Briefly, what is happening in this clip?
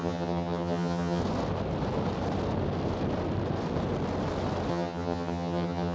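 Ferry's engine running with a steady low hum under a constant rush of wind buffeting the microphone.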